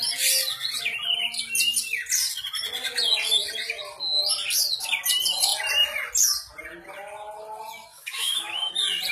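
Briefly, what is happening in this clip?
Caged oriental magpie-robin (kacer) singing a long, varied run of short whistled phrases that slide up and down in pitch, mixed with rasping notes, as it practises copying other birds' songs.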